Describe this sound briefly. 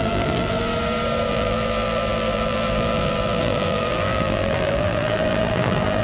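iFlight Nazgul5 V2 5-inch FPV quadcopter's brushless motors whining in flight. Several tones drift up and down with throttle and cross one another.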